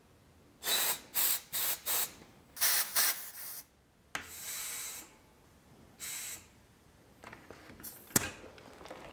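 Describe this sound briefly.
Air hissing out of a bicycle tyre valve in a series of short, loud bursts as the tyre is let down. Quieter handling and rubbing sounds follow.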